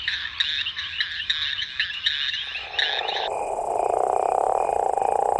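A western leopard toad's mating call: a low, rapidly pulsing snore that starts about two and a half seconds in and holds steady. It is preceded by a run of higher, repeated chirping calls.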